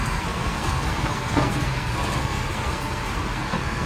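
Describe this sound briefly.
Automated side-loader garbage truck working nearby.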